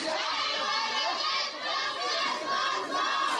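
A crowd of women and girls chanting protest slogans together, loudly, with a short break about halfway through.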